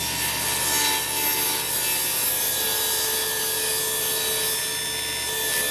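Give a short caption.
Table saw running and ripping a thin strip off a white oak board.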